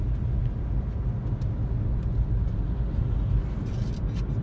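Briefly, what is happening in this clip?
Inside a moving car: a steady low rumble of engine and tyres on wet road.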